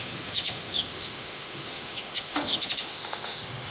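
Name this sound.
footsteps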